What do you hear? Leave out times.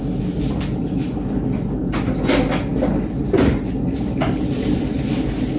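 Kitchen clatter while making coffee: about half a dozen separate knocks and clunks of cupboard doors and cups being handled.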